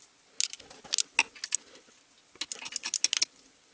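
Small metal parts clinking and clicking together in the hands. The taps come in two short clusters, about half a second in and again around three seconds.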